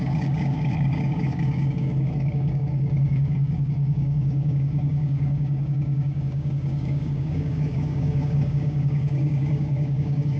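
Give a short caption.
Chevrolet Camaro Z28's V8 engine idling steadily and loudly.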